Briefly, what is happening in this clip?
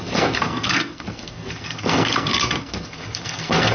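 Large channel-lock pliers turning a threaded section of a forklift power steering cylinder loose.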